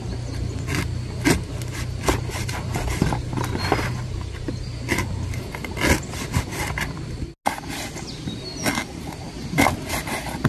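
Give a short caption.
Knife chopping through unripe seeded bananas and knocking on a wooden cutting board.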